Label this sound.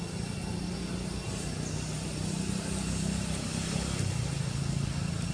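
vehicle engine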